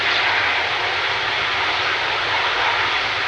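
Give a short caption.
Airbus A330 jet engine running steadily on the ground during an engine run-up test, an even, unbroken rushing noise.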